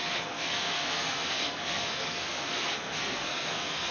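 Filtered water rushing out of a rotary drum filter over its side weir: a steady hiss with a faint steady tone underneath. The hiss dips briefly about every second and a quarter.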